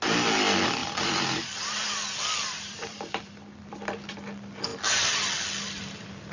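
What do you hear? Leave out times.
Electric jigsaw cutting a hardwood cleaver-handle blank. It runs in about seven bursts with short pauses between them.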